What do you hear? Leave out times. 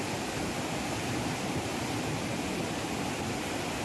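Steady rushing of a river in flood, with fast, turbulent floodwater pouring along.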